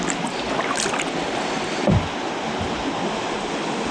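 Kayak being paddled through calm water, the paddle blades dipping and pulling in a steady wash of water noise. A single short knock sounds about two seconds in.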